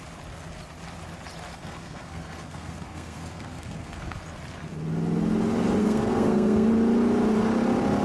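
1957 Dodge Coronet's factory V8 running as the car moves slowly. About five seconds in it turns louder and climbs steadily in pitch as the car accelerates hard, heard from inside the open convertible.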